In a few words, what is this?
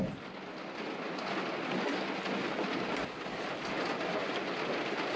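rain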